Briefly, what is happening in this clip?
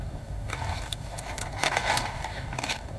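Iced coffee being sipped through a plastic straw from a plastic cup: a few short, irregular sips and crinkles of the cup over a low steady hum.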